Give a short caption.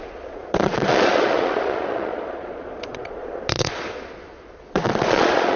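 J-Fireworks Nordic Punisher, a 70-shot 20 mm fan cake, firing.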